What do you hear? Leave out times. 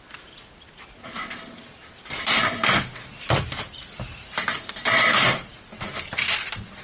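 Cordless drill-driver working at a corrugated sheet-metal wall: several short bursts and sharp knocks.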